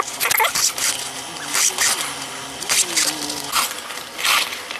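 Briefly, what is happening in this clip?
Hand-stitching a leather pouch edge.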